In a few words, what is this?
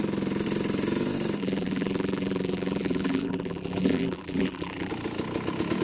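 dirt bike engine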